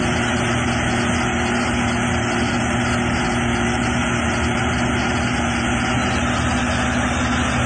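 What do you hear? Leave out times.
Tracked excavator's diesel engine running steadily.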